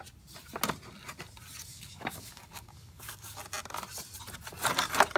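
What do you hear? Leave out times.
Scattered knocks and scrapes of a black plastic grille insert being worked loose from a truck's front valance.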